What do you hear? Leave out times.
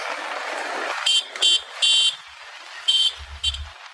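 Wind and street traffic noise while riding a scooter.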